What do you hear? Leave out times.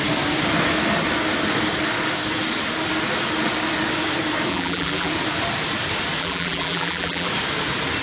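Automatic CNC circular-saw tube cutting machine running.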